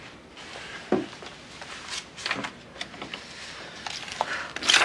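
A soft thud about a second in, then brief papery rustles as the pages of a spiral desk planner are turned, the loudest near the end.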